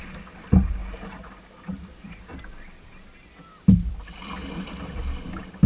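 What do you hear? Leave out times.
Water sloshing and lapping against a canoe hull, picked up through a GoPro's waterproof housing mounted near the waterline.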